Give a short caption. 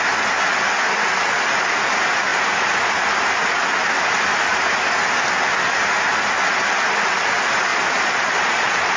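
Steady rushing water sound, an even hiss with no rhythm or pitch.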